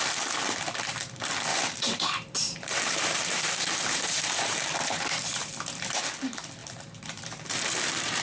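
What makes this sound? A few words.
candy wrapper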